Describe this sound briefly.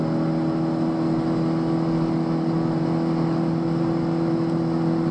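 Onboard sound of a Fiat Cinquecento 900's four-cylinder engine pulling hard at steady high revs, pitch held nearly flat for long stretches.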